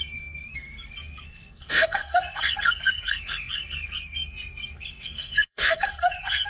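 High-pitched snickering laugh in quick repeated pulses, starting about one and a half seconds in, after a thin wavering whistle-like tone.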